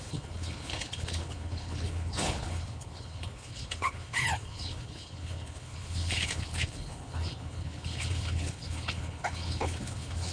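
Three-week-old puppies shuffling and scrabbling about on a blanket and wooden floor, with scattered light rustles and clicks over a steady low hum. A brief high squeak comes about four and a half seconds in.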